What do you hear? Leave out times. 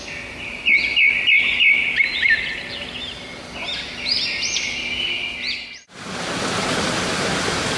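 Small birds chirping and twittering.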